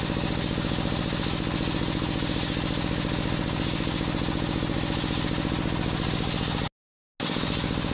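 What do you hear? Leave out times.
A stationary engine runs steadily, driving a belt-driven table circular saw that is ripping coconut wood, with the engine's fast pulsing under the blade's cutting hiss.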